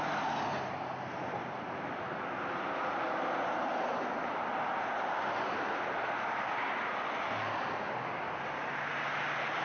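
Road traffic passing close by on a busy road, a pickup truck and a car going past, with the 2008 Spartan/Crimson fire engine approaching. The noise is loud and fairly even throughout.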